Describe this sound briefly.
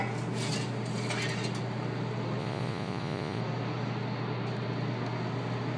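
Kitchen clatter of metal and dishes over a steady low hum. Short clinks come scattered through.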